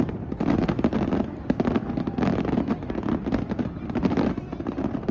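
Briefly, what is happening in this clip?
Aerial fireworks display shells bursting in rapid succession.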